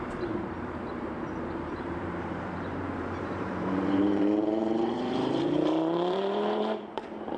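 Audi TT coupé engine pulling hard as the car accelerates past, its note climbing in pitch over about three seconds. The engine note cuts off abruptly about six and a half seconds in, followed by one sharp crack.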